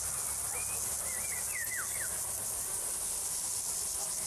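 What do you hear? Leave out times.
Crickets chorusing in a meadow: a steady, high-pitched trill. A few short, falling chirps sound now and then over it.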